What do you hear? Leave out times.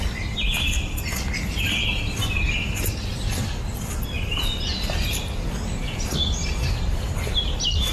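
Several small birds singing and calling, with many short chirps and trills through the whole stretch over a steady low rumble.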